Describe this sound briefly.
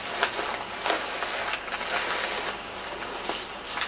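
Soft, irregular rustling and crinkling of a padded paper mailing envelope and its wrapping as a wrapped package is pulled out of it, with scattered small crackles.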